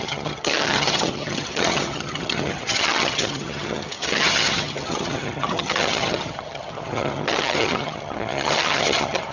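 A hunter's steps through marsh: a short swish with each stride, about one every second or so, at an uneven pace.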